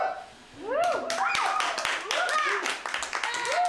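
Children clapping and cheering with high rising-and-falling whoops, beginning about half a second in, after a tune ends.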